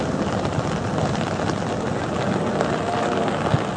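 Steady outdoor background noise at a soccer field, with faint distant voices calling.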